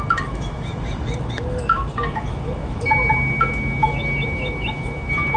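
Wind chimes ringing in the breeze, with scattered single notes at several different pitches and one note held longer. There is a single short knock about two seconds in.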